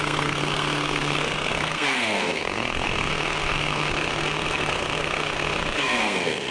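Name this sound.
chainsaw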